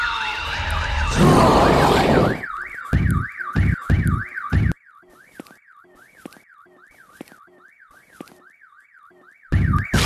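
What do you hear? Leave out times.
Car alarm wailing.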